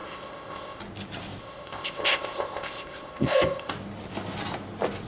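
Books and a cardboard box being handled: rustling and a few short knocks as books slide against each other and the box, loudest about three seconds in.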